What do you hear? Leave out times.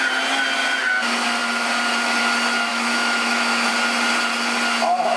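Electric meat grinder running steadily while grinding hot red chili pepper: a constant motor hum with a thin high whine above it.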